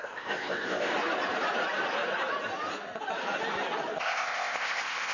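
Studio audience laughing. About three and a half seconds in there is a sudden cut to a smoother crowd sound of applause.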